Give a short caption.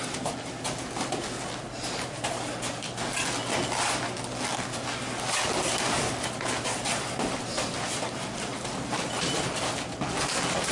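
Light-contact kung fu sparring: irregular thuds, slaps and scuffs of feet stepping and shuffling on the studio mats and of hands striking and blocking.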